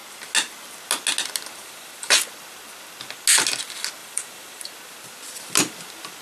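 Diagonal side cutters snipping off the excess ends of thin wire: several separate sharp snaps, the loudest a little past the middle, with fainter ticks between them.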